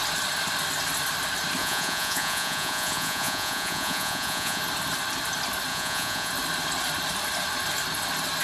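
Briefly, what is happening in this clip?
Kitchen faucet running steadily into a sink.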